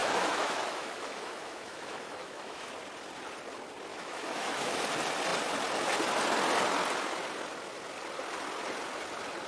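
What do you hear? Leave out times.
Sea waves washing on the shore, a rushing surf noise that swells and falls back in slow surges, about four of them.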